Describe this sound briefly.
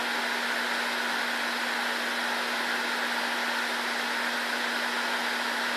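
Steady fan whir with a constant low hum.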